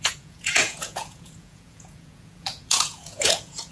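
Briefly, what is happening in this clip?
Glossy slime being pressed and poked by fingers in a glass dish.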